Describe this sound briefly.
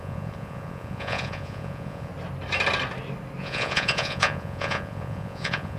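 Steel roller chain on a combine's auger drive being worked by hand onto its sprocket, the links clinking and rattling against the metal in short irregular bursts. A steady low hum runs underneath.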